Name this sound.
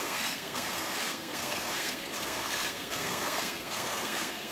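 packaging machine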